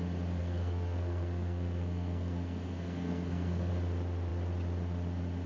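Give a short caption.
Cabin noise of an Embraer EMB-120 Brasilia turboprop climbing after takeoff.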